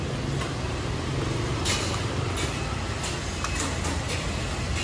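Steady low rumble of street traffic, with a few light clinks of spoons and dishes about halfway through.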